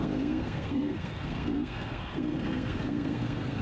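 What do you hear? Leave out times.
Dirt bike engine heard close up on board, revving up and down as the throttle is worked over rough trail.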